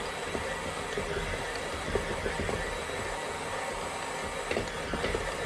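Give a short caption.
KitchenAid Classic stand mixer running at low speed, kneading bread dough with its dough hook: a steady motor whir with occasional knocks.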